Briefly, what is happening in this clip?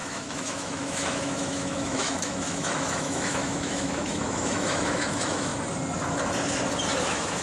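Caterpillar 328D hydraulic excavator's diesel engine running steadily under load while its grapple tears and crushes corrugated metal siding, timber and insulation, with continual metallic crunching and clattering of debris.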